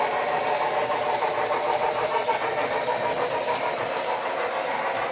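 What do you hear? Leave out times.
HO scale model train running along the track: a steady whirring run with faint irregular clicks from the wheels on the rails.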